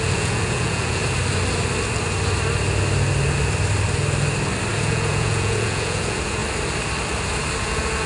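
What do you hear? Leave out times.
Many honeybees buzzing together in a steady drone at a crowded hive entrance.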